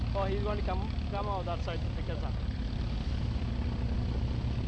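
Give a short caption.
Engine of a wooden abra water taxi running steadily under way, a low drone.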